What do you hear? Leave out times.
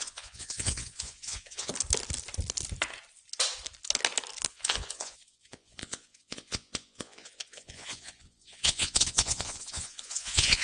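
Hands crushing and crumbling dry, crunchy soap pieces: a dense run of crisp crackling and crunching.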